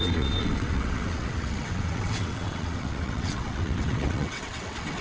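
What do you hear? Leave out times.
Town street traffic: a motor vehicle's engine running close by.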